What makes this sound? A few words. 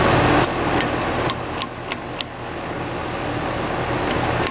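condensing unit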